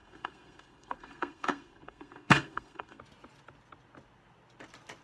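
A metal collector's tin being handled and opened by hand: scattered light clicks and taps, with one sharp clack about two and a half seconds in.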